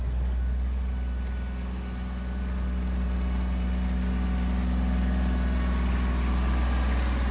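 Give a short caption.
Engine of a compact tractor-loader-backhoe running steadily close by while it clears snow.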